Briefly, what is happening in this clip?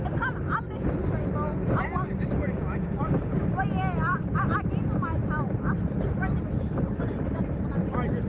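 1932 R1 subway car running through a tunnel: a loud, steady rumble of the wheels on the rails and the traction motors, with no let-up.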